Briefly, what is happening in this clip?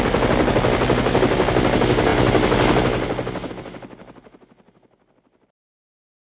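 Helicopter rotor chopping in a fast, even pulse over a steady engine hum and a thin high whine.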